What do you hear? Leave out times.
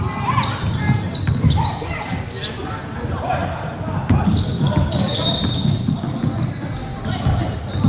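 Basketball dribbling on a hardwood gym floor during a youth game, echoing in a large hall, under indistinct shouting from players and spectators.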